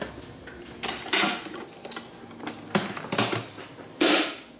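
Steel military ammo can being handled: a few metallic clanks and scrapes of its lid and latch, the loudest near the end as the lid is pressed down shut.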